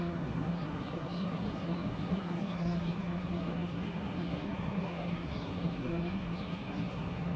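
Steady electric hum from a TEMU2000 Puyuma tilting electric multiple unit at the platform, with a higher whine joining about three and a half seconds in. Small birds chirp throughout.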